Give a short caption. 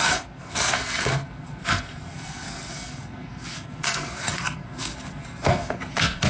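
Plastic cleaning-product bottles and a canister being set down one after another on a granite countertop.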